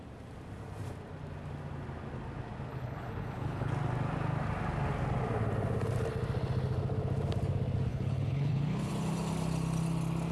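A vehicle engine running, growing steadily louder over the first half and stepping up in pitch near the end, with two sharp taps midway.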